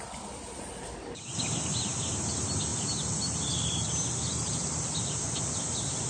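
Outdoor field ambience: small birds chirping over a steady low rumble and a high hiss, beginning about one and a half seconds in after a quieter stretch.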